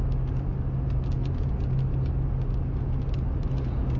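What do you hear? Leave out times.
Car cabin noise while driving on the highway: a steady low drone of engine and tyres on the road, with many scattered faint ticks over it.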